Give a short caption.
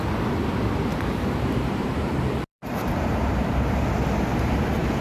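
Steady low rumble and hiss of outdoor city ambience.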